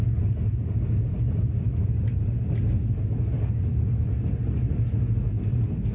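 Steady low rumble of a moving passenger train heard from inside the carriage, with a couple of faint clicks about two seconds in.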